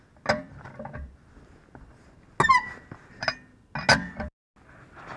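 Four-way cross lug wrench clanking and ringing on the wheel bolts of a BMW E34's rear wheel as the bolts are slackened: a handful of sharp metallic knocks, the loudest about two and a half and three and a half seconds in.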